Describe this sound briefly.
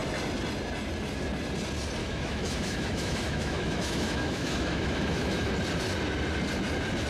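Freight train of open gondola wagons rolling past: a steady rumble of steel wheels on rail with rapid clicking over the rail joints, and a thin steady whine from the wheels above it.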